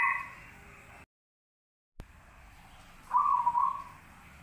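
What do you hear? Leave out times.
Zebra dove (perkutut) singing: short coos.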